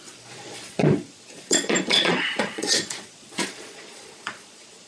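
Steel pin punches clinking and tapping as they are handled and tried against the rifle's trigger guard roll pin: a dull thump about a second in, then a quick run of sharp metal clicks and a couple of single ticks.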